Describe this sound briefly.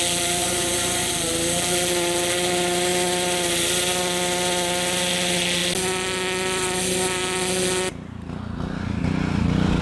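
Pressure washer running with a turbo nozzle, its spray hissing against a beaver hide: a steady motor hum under the hiss.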